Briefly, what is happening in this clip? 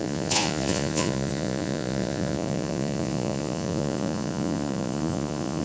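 Steady low kitchen hum of a running motor or burner.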